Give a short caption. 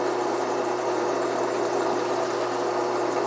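Drill press spinning a wire wheel brush against the steel Porsche G50 pedal-cluster bracket, scrubbing off surface rust.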